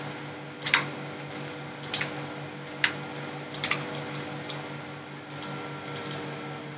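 Scattered clicks of a computer mouse and keyboard, some single and some in short quick runs, over a faint steady hum.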